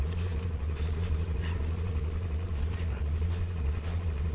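Snowmobile engine idling steadily, with a few faint knocks over it.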